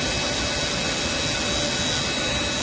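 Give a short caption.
Pneumatic carpet shearing tool running steadily with a high whine as it trims the rug's pile.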